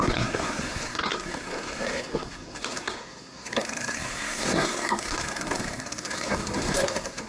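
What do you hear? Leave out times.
Mountain bike on a rough trail.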